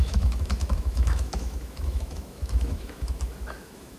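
Fast typing on a computer keyboard: a dense run of key clicks with dull low thumps, briefly pausing about two seconds in.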